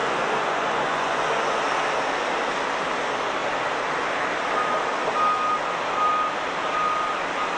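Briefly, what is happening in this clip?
Steady rush of jet engine noise with a ground vehicle's reversing beeper sounding over it: a run of about ten evenly spaced beeps.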